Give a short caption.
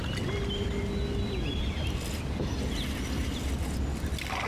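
Water splashing and sloshing beside a bass boat over a low steady rumble.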